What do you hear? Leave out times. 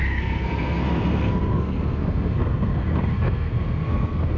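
Rental go-kart engine running flat out, heard on board with heavy wind noise; its pitch climbs and falls as the kart speeds up and slows.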